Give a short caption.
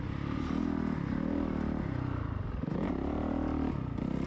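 Honda CRF450R's single-cylinder four-stroke engine being ridden hard on a motocross track, recorded on board: the revs climb and drop over and over as the rider works the throttle through the gears, with clatter from the bike over the rough dirt.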